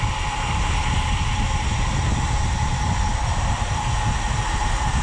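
Wind rushing over the camera microphone and tyres running on asphalt during a fast road-bike descent: a heavy, steady rumble with a thin steady whine over it.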